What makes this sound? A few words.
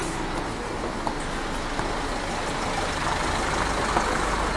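traffic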